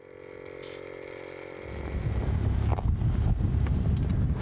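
A steady hum of several held tones, then from about two seconds in a Jeep Wrangler crawling over a rocky dirt trail. Its engine rumbles low and the tyres crunch on stones, with a few sharp knocks.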